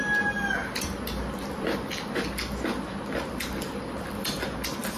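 A rooster crowing, one long held note falling slightly and ending about half a second in. After it, scattered soft clicks and smacks of eating: fingers working rice on plates, a spoon and chewing.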